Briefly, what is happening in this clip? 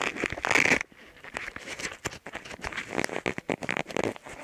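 Close handling noise on the camera.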